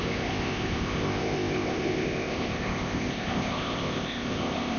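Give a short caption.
Steady low rumble of idling fire apparatus diesel engines at a working fire.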